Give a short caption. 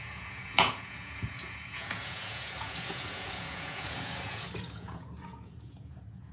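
Bathroom sink tap running with water splashing as a face is washed.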